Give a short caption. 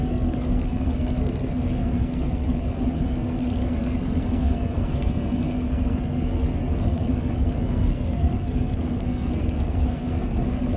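Steady road noise inside a car's cabin at highway speed: a low tyre-and-engine rumble with a constant hum.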